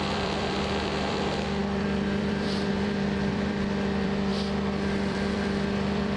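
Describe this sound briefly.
Powered parachute's engine and propeller running steadily at a constant drone while the aircraft climbs.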